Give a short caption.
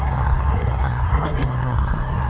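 Nissan 350Z's 3.5-litre V6 running at a steady low speed, heard from inside the cabin as a constant low rumble, with a faint voice now and then.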